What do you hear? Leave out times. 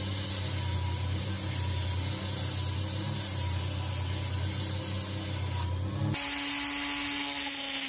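Belt grinder running with a steady low hum while a rusty steel hammer head is ground against its abrasive belt to strip the rust.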